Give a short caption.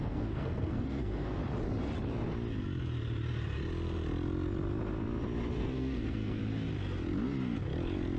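Husqvarna motocross bike's engine revving, heard up close from a camera mounted on the bike. Its pitch rises and falls again and again as the throttle is opened and shut through the corners and straights.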